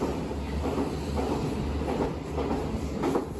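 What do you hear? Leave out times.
Berlin U-Bahn H97 train pulling away from the platform.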